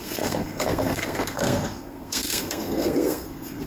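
Handling noise of a car stereo head unit being picked up and moved: scattered light clicks and rustling, with a louder rustle about two and a half seconds in.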